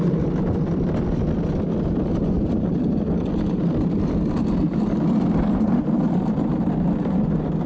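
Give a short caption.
Steady rolling rumble of a gravity luge cart's wheels on an asphalt track at speed, mixed with wind rushing over the microphone.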